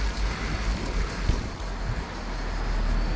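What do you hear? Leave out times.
A motor vehicle on the road close by.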